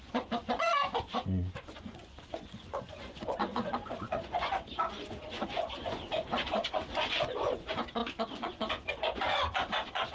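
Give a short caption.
Many chickens clucking at once, a dense, continuous chatter of short calls.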